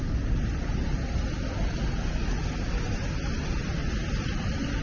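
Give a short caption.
Steady downtown traffic noise: a continuous rumble and hiss of passing vehicles, with no single event standing out.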